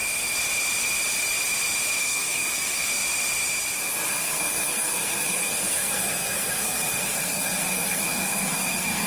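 Twin Snecma M88 turbofans of a Dassault Rafale running at low power on the ground: a loud, steady high-pitched whine over a rushing hiss. The whine shifts about four seconds in, and a lower hum builds in the second half.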